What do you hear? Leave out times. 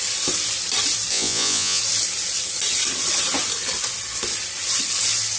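Raw mutton pieces sizzling in hot oil in an aluminium pressure cooker as they are sautéed, stirred with a spatula, with a steady hiss and scattered scrapes and knocks of the spatula against the pot.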